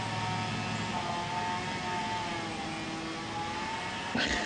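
A distant engine drones steadily, its pitch wavering slowly up and down. Near the end comes a brief, loud rustling thump that falls in pitch.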